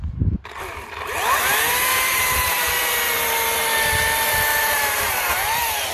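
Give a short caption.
Makita DUC254 cordless electric chainsaw running in long bursts: a steady motor whine whose pitch sags and picks back up as the chain cuts through branches.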